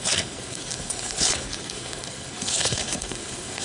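Hands squeezing and stretching soft Softy Melmito slime, giving faint crackly squishing noises in three short bursts, about a second or so apart.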